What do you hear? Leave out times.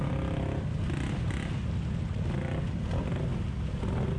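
ATV engine revving and held at high revs as the quad spins its mud tyres while bogged in deep mud, with mud and water slapping and clattering against the machine.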